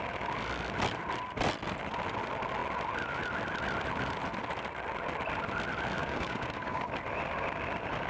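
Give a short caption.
Onboard sound of an HPI Blitz electric RC short-course truck driving on wet pavement. A steady rush of tyre spray and drivetrain noise runs under a motor whine that rises and falls with the throttle.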